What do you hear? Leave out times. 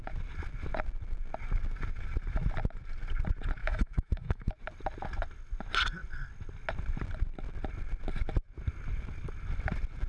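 Canyon Torque FRX downhill mountain bike descending a rough dirt trail at speed: continuous rumble of tyres and wind on the microphone, broken by frequent sharp rattles and knocks as the bike hits rocks and bumps.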